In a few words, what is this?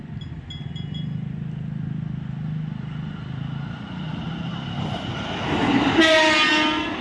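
electric train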